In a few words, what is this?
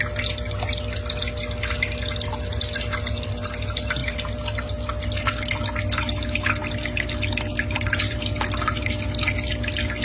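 waterfall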